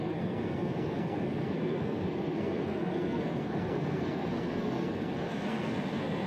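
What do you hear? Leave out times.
A train of double-deck car-carrier wagons rolls slowly along a platform with a steady rumble of wheels on rail.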